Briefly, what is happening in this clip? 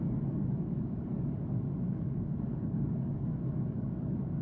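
Steady cabin noise of a jet airliner in cruise: engine and airflow noise with a strong low hum.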